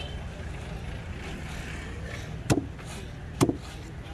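A large curved knife chopping through a trevally onto a wooden board: three sharp strikes about a second apart in the second half, over a steady low background rumble.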